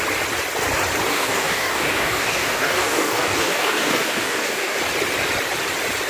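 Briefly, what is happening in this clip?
Shallow sea water washing in over a flat shore, a steady rushing wash with a few small splashes.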